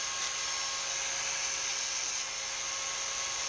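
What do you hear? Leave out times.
Handheld rotary tool engraving into a small aluminium plate, its motor running with a steady high-pitched whine and the bit scratching on the metal.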